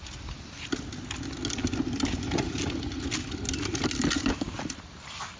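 A car engine running, swelling over a few seconds and then fading, with footsteps and a few sharp knocks, the loudest near the end.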